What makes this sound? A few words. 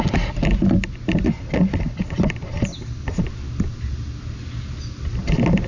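footsteps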